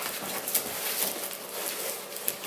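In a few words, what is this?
dog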